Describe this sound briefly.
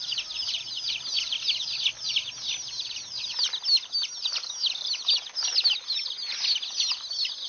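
Many chicks peeping together in a dense, continuous high-pitched chirping.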